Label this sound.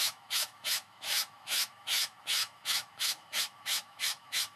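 sanding sponge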